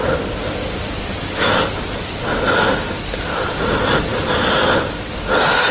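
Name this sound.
breathing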